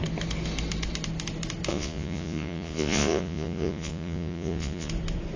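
Light, irregular clicks and rustles from gloved hands handling an opened smart plug with test clips attached, with one louder brief rustle about two and a half seconds in, over a faint steady hum.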